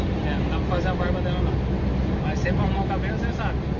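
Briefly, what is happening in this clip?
Steady low drone of a car-transporter truck's engine and tyres heard inside the cab at motorway speed, with a voice talking over it in short stretches.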